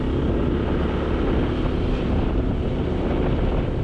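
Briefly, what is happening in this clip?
Vehicle travelling along a road: steady engine and road noise with wind rushing over the microphone, and an engine tone that shifts in pitch now and then.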